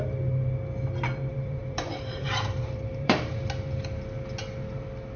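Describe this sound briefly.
Steel spatula clinking and scraping against a non-stick tawa as a roasting poli is pressed and turned.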